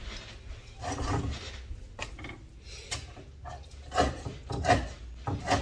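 Cleaver chopping and mincing raw meat on a wooden chopping block: a run of dull knocks about once a second, the strongest about three and a half and four and a half seconds in.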